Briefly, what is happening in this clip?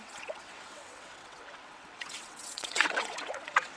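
Canoe being paddled with a wooden paddle.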